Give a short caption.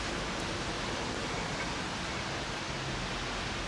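Steady hiss of light rain, with a faint low rumble underneath.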